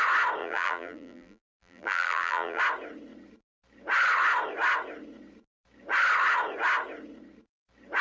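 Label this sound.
panther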